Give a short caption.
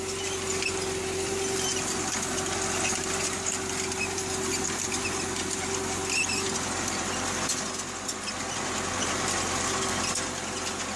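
UTB 650 tractor's four-cylinder diesel engine running steadily under load, pulling a six-row fertiliser applicator.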